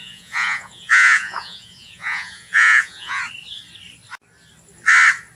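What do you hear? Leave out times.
House crow cawing over and over.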